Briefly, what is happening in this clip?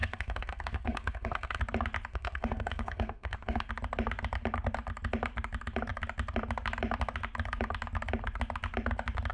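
Continuous fast typing on a Royal Kludge RKG68 mechanical keyboard fitted with lubed Gateron Red linear switches and stock keycaps.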